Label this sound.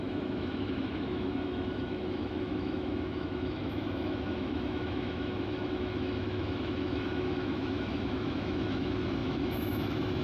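diesel locomotive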